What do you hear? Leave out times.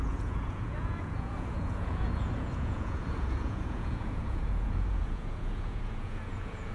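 Village street ambience.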